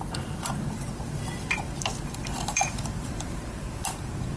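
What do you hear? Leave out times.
Scattered small metallic clicks and taps as a band strap and wire clip are worked by hand into place around a chrome engine housing.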